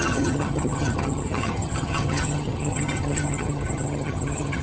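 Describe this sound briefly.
A train running on the rails: a steady low rumble with scattered clicks and clanks.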